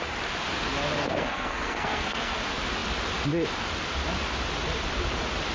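A steady outdoor rushing hiss, with a single short spoken word about halfway through.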